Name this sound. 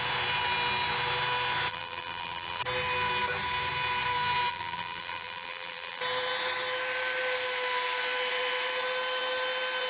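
rotary tool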